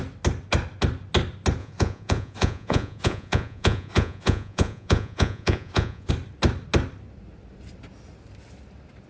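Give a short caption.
Hammer driving nails into a window frame.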